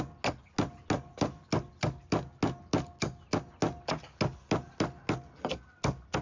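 Field crabs being pounded in a mortar with a pestle, steady strikes at about four a second: crushing the crabs to make the broth for crab soup.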